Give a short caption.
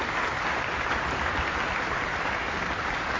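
Audience applauding in a concert hall.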